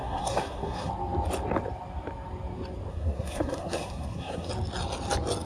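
Macaque chewing a mouthful of food, with irregular crunching clicks, the loudest about one and a half seconds in.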